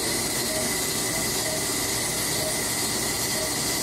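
Steady hiss at an even level, with a faint thin high tone held throughout and a few faint short beeps scattered through it.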